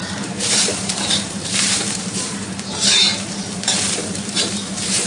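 A spatula scraping and stirring browned onions, garlic, ginger and grated coconut in a wide black pan, in irregular strokes about once a second, over a light sizzle: the masala being dry-roasted.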